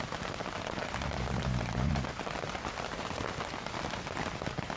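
Heavy rain falling steadily, a dense spray of drops. A little after a second in, a low snore is heard for about a second.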